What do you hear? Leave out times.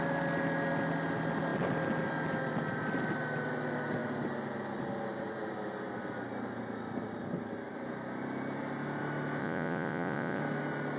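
Quad (ATV) engine running steadily while riding.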